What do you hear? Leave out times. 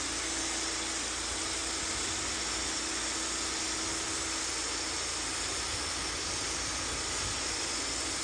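Engine of a portable bandsaw sawmill running steadily as its band blade saws lengthwise through a box elder log.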